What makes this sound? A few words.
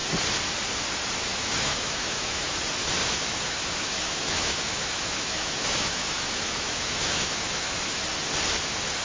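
static noise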